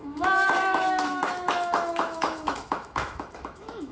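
Several people clapping in a steady rhythm, about four claps a second, with one long drawn-out voiced cheer sliding slowly down in pitch over the first two and a half seconds.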